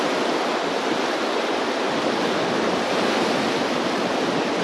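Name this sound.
ocean waves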